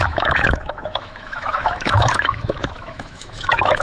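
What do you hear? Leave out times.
Water gurgling and trickling in uneven surges, with scattered sharp clicks and knocks.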